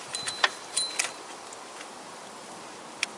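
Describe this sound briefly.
Wiring harness and plastic connectors being handled and pushed into place in a car engine bay: about eight sharp clicks and clacks at uneven intervals, a few with a brief high ring, over a steady background hiss.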